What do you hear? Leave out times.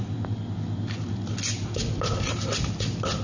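Wooden pestle knocking in a mortar and a metal spoon clinking against it as chillies, garlic and salt are pounded.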